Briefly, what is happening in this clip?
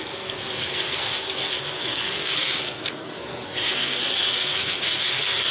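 Heavy rain drumming on a moving car's windshield and roof, heard from inside the car as a dense, steady hiss.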